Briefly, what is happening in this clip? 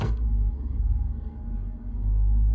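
Tissue rubbing over the glass back of an iPhone held in a clamp.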